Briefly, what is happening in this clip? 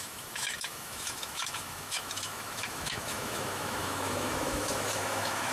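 Irregular metallic clicks and clinks as the muffler's mounting bolts are fitted and started by hand on a small Briggs & Stratton mower engine.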